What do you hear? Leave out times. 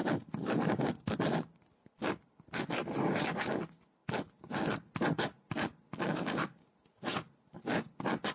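A pen writing on paper.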